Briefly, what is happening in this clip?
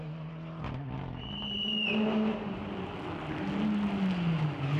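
Historic rally car engines revving hard through corners, the pitch climbing and dropping again and again with gear changes and throttle lifts, with tyres squealing as the cars slide.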